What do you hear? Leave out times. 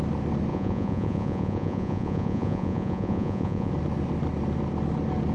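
Cummins ISL9 diesel engine of a 2011 NABI 40-foot transit bus, heard on board, running steadily.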